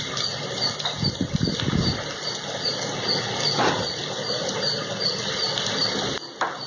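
Wooden spatula stirring and scraping frying onion-tomato masala in an aluminium pressure cooker, with a single sharp knock about three and a half seconds in.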